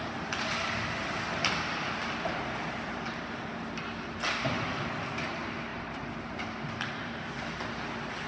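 Ice hockey play: skate blades scraping and hissing on the ice over a steady low hum, with sharp clacks of sticks and puck, three of them louder than the rest.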